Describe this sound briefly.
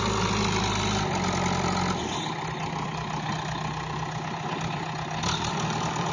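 Diesel engine of a JCB 3DX backhoe loader running steadily while its front loader bucket pushes soil. The engine note shifts abruptly several times as the load and throttle change.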